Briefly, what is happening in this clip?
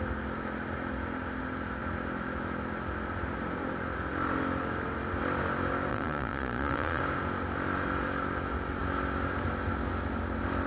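Motorcycle engine running under way, heard with wind and road noise on the bike-mounted camera. The engine note holds steady.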